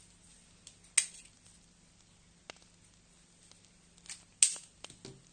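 Plastic cap of a highlighter marker clicking off and, about three and a half seconds later, snapping back on: two sharp clicks. A soft knock follows the second click as the marker is set down on the table.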